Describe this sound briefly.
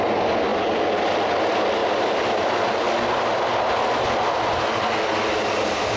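The four TP400 turboprop engines of an Airbus A400M running with their eight-bladed propellers turning as the aircraft moves along the runway.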